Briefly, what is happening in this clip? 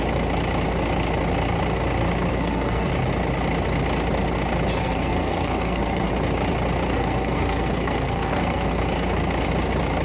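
Mobile crane's engine running steadily at a constant pace.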